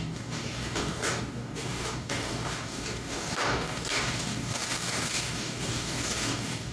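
A few sharp clicks and knocks of hand work at an engine on a workbench, the loudest about three and a half seconds in, then some rustling, over a steady low shop hum.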